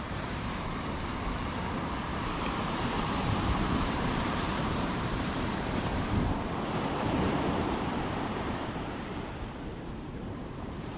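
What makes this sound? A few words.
ocean waves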